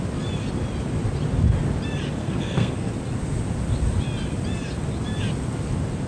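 Birds chirping faintly in the background: short high chirps in small groups scattered throughout, over a low steady rumble with one brief louder thump about one and a half seconds in.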